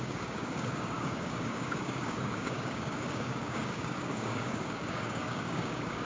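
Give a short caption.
Wind rushing over the camera microphone in a steady outdoor noise.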